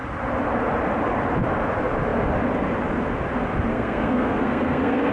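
ATR 72-600's twin Pratt & Whitney PW127M turboprops running as the airliner rolls along the runway toward the listener: a steady propeller drone that steps up in level about half a second in and keeps growing louder. A short sharp knock sounds about one and a half seconds in.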